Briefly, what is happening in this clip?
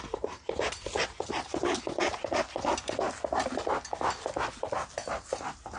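A dog panting rapidly close by.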